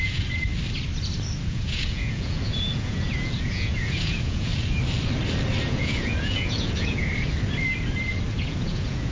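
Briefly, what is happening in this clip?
Birds chirping and singing over a steady low background noise.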